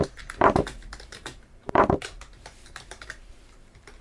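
Typing on a computer keyboard: a run of light, quick key clicks with a few louder knocks among them.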